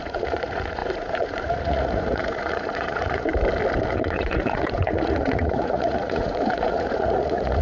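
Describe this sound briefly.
Underwater sound picked up through the camera's housing: water gurgling over a steady hum, with scattered clicks and knocks.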